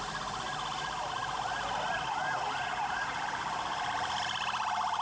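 Emergency vehicle siren sounding in quick rising-and-falling whoops, about three a second, then switching to a much faster warble about halfway through, over street noise.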